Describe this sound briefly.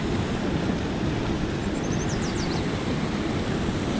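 Steady rush of running water from a small spillway.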